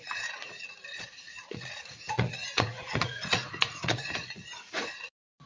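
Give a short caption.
Hands kneading wet, sticky bread dough in a plastic tub.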